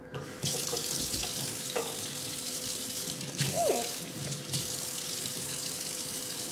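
Sink tap turned on about half a second in and then running steadily while a child washes her hands under it.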